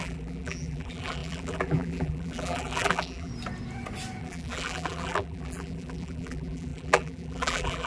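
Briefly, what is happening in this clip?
Rustling, scraping and light clicks as the communication wire is handled and fed into the plastic casing of a split-type aircon indoor unit.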